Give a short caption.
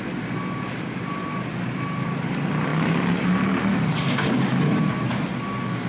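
Diesel engine of a Liebherr A 904 C Litronic wheeled excavator running.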